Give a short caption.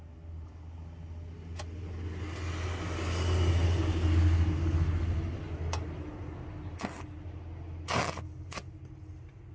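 Cutting torch burning through steel flat bar.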